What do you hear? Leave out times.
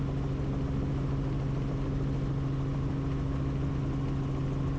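Helicopter in flight, its engine and rotors running steadily: a constant low hum over a noisy rush, unchanging in pitch and level.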